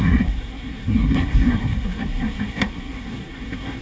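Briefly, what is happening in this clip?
Wind buffeting the microphone in uneven low gusts, with a few light clicks.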